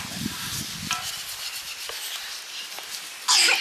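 Food being stirred in a hot pan, sizzling, with a few clicks of the spoon against the pan. A much louder burst of scraping and sizzling comes in near the end.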